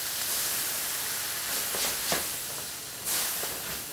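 Red wine hitting a hot sauté pan of browned vegetables and tomato paste, sizzling with a steady hiss as it deglazes the pan. There is a sharp click a little past halfway, and the hiss swells near the end.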